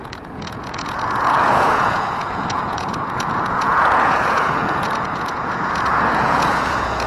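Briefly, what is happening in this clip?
Road traffic.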